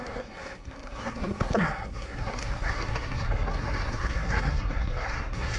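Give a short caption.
Enduro mountain bike descending rough forest singletrack at speed: tyres rumbling over dirt, rocks and leaves, with constant rattling knocks from the bike and wind buffeting the microphone.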